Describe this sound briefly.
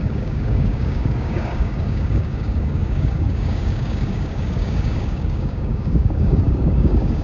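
Steady low rumble of wind and road noise inside a moving car.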